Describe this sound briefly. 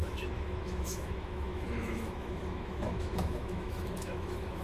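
Bombardier M5000 light-rail tram running along the track, heard from the driver's cab: a steady low rumble with a faint steady motor hum and a few light knocks.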